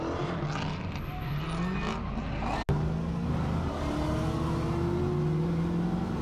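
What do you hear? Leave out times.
LS V8 engine of an E36 BMW drift car revving hard, its pitch rising and falling again and again, with tyres screeching through the slides.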